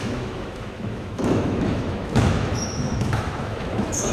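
Futsal ball thudding off feet and the court floor about five times, with sneakers squeaking briefly on the hall floor twice near the end.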